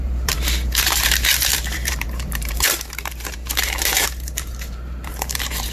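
Foil wrapper of a Panini Mosaic trading-card pack being torn open and peeled off the cards, a run of crinkling crackles that are loudest in the first four seconds and then thin out to a few small rustles.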